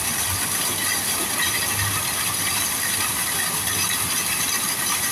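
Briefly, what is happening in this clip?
Steady, dense crackling patter of water at the surface of a crowded koi pond, small drops and splashes running on without a break.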